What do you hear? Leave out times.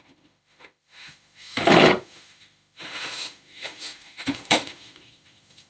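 Hammer driving felt nails through roofing felt into a wooden birdhouse roof.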